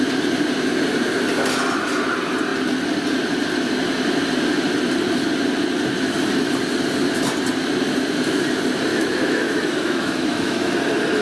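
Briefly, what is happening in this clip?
Steady roar of a commercial Chinese kitchen's wok range: high-output gas wok burners and the extraction hood running. A few short metallic clinks, ladles on woks, cut through it now and then.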